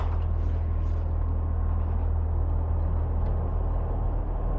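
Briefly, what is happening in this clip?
Pickup truck's engine running at low speed as it is backed slowly up the ramps onto a car-hauler trailer, a steady low rumble.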